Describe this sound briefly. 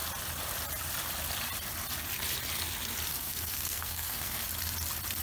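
Water gushing steadily from a garden hose.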